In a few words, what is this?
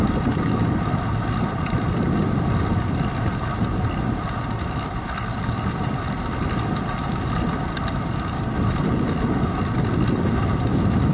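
wind noise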